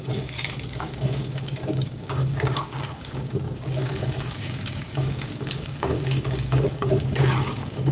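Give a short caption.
An egg frying in oil in a non-stick pan, sizzling faintly, with scattered clicks and scrapes of a metal spatula against the pan.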